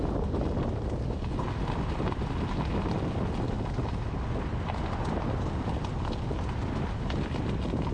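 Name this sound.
wind noise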